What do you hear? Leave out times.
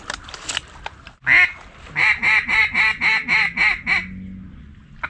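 Duck call blown in mallard-hen quacks, after some rustling: a loud run of about eight evenly spaced quacks. After a short pause comes a quicker string of shorter, quieter quacks.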